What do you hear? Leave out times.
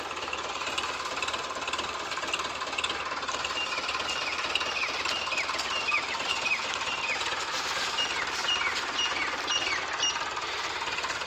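Powertrac Euro 55 tractor's diesel engine running steadily with a knocking clatter as it hauls a fully loaded sugarcane trolley.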